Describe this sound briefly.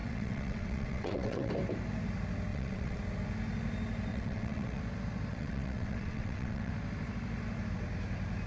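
JCB 4CX backhoe loader's diesel engine running steadily while the backhoe digs out a trench.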